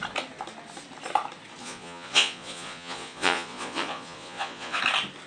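Cardboard box and its fitted cardboard insert being handled: scattered light knocks, scrapes and rustles.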